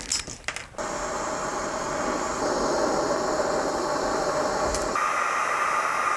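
A few short handling clicks as insulation is cut from the wire, then from about a second in a handheld blowtorch flame hissing steadily as it heats an Anderson terminal for soldering. About five seconds in the sound changes to the steady blowing of a heat gun shrinking tubing onto the wire, with a higher whine in it.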